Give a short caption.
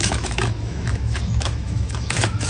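A small deck of cards being shuffled by hand: a long run of light, irregular clicks as the cards slide and tap together.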